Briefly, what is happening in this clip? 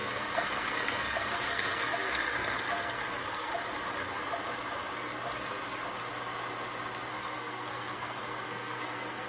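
CNC milling machine's endmill cutting a metal plate: steady spindle and cutting noise.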